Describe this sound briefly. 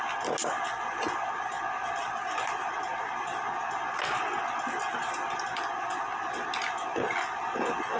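Irregular sharp metallic clicks and clinks of a clock mainspring and barrel being handled as the spring is worked back into the barrel, over a steady background hum.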